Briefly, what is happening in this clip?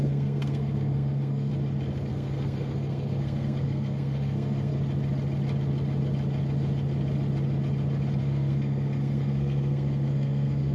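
A 2006 Orion VII first-generation diesel-electric hybrid transit bus running, with a steady low drivetrain hum.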